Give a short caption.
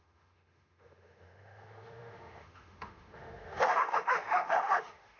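Dogs growling at each other across a gate.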